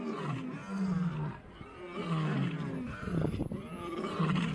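Male lion roaring: a run of deep grunting calls, each falling in pitch, coming about once a second. A brief cluster of sharp knocks is heard about three and a half seconds in.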